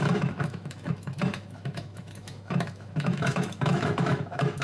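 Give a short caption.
A metal rake pick being worked up and down in a safe's wafer lock against a tension wrench: a rapid, irregular run of scratchy metallic clicks and rattles as the pick scrapes over the wafers.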